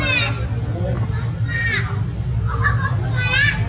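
Young macaques giving short, high-pitched squealing calls, four in all, each bending in pitch, over a steady low hum.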